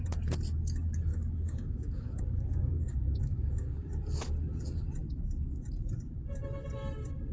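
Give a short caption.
Steady low rumble of a car's engine and tyres heard from inside the cabin while driving.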